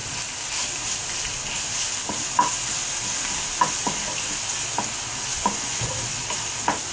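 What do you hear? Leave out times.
Chopped garlic and cumin seeds sizzling in hot oil in a nonstick pan, a steady hiss.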